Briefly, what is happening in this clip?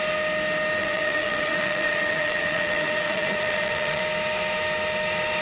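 CNC router spindle running at speed, a steady high whine, with the noise of its spiral bit cutting through wood.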